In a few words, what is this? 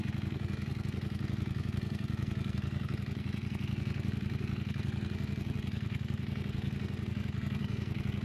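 motorcycle exhaust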